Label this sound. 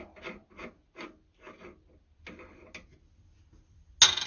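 lathe workpiece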